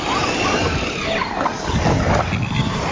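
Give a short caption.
Radio-controlled scale trophy trucks racing on a dirt track, their small motors whining and rising and falling in pitch as they speed and jump, with people talking nearby.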